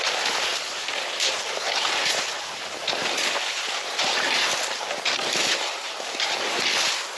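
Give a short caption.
Cross-country skis scraping and hissing over hard, icy snow.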